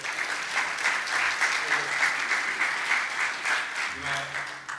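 Congregation clapping, a dense patter of many hands that dies away about four and a half seconds in.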